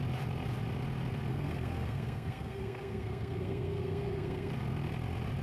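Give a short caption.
A small motorboat's engine running steadily as the boat moves along, with the rush of water and wind heard from on board.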